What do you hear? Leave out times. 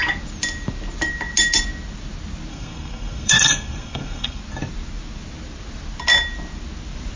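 Paintbrush clinking against a glass water jar: about six light taps at uneven intervals, each with a short ring.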